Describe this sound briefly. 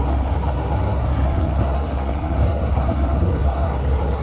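Massey Ferguson 375 tractor's Perkins four-cylinder diesel running steadily under load as it pulls a leveller through a flooded rice paddy: an even, deep engine drone with a steady hum over it.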